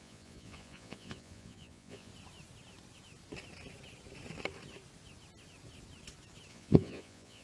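Nestlings in the nest begging with a rapid string of thin, high cheeps. Handling knocks and bumps on the phone break in now and then, the loudest a thump near the end.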